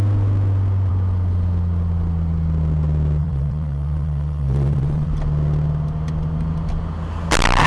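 Steady low drone inside a moving car. About seven seconds in, a sudden loud clatter of impacts: the car colliding.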